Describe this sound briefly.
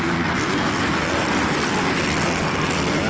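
Motocross bikes racing, engines revving up and down as they accelerate and shift.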